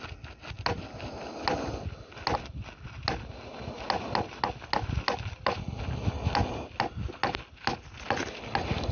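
A series of sharp knocks, about one a second at first, coming faster and closer together from about halfway through.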